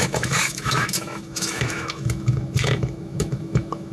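Irregular light clicks and taps of a small screwdriver working against the seam of a plastic USB charger's case.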